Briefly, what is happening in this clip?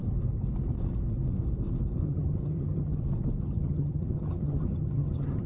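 Steady low rumble of a motor vehicle's engine and tyres, heard from on board while it drives along.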